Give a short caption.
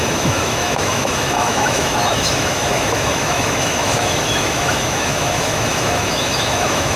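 Dark-backed wood quails giving soft, short clucking notes over a steady high-pitched insect drone.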